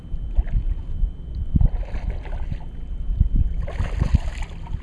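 A hooked bass splashing at the water's surface beside the boat: a splash about two seconds in and a louder one about four seconds in, over a low rumble.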